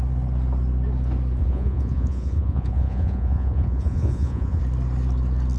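Boat engine running steadily at low revs, a low even hum with no change in pitch.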